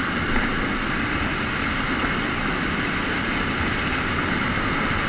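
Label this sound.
river rapids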